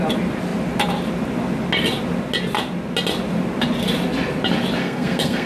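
A metal spatula or ladle scraping and clinking against a metal pan as thick chickpea curry is poured and scraped out into a stainless-steel tray. There are several short scrapes about half a second to a second apart, over a steady low hum.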